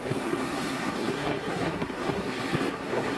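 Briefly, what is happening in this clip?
Boat under way.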